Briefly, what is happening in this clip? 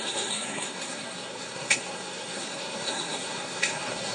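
Small rubber-tyred tourist road train driving past at low speed, its motor rumbling and growing louder as it comes close.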